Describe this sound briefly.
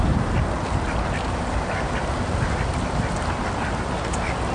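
Ducks quacking on a pond. A low rumble on the microphone.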